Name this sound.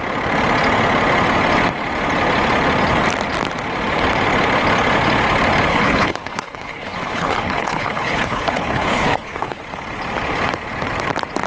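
tornado wind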